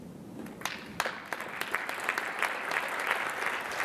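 Audience applauding: a few claps about a second in, quickly filling out into steady clapping from many hands.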